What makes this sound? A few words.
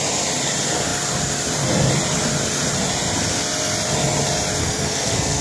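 water spray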